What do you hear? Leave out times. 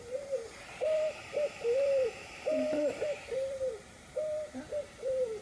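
Picazuro pigeons cooing through a laptop's speaker: a run of about a dozen short, low coos in even phrases.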